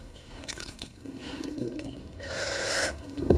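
A lemon half squeezed by hand over rice, its juice dripping onto the plate. About two and a half seconds in, fingers start mixing the rice on the steel plate, with a few soft knocks near the end.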